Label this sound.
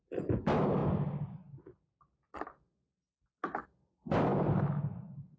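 gunshot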